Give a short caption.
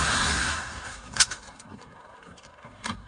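The 1978 Ford van's 460 V8 running.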